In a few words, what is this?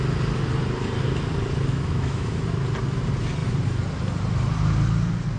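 rooster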